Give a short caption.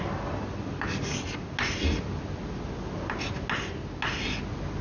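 Chalk writing on a chalkboard, faint: light scratching strokes broken by about nine sharp taps as the chalk meets the board, irregularly spaced.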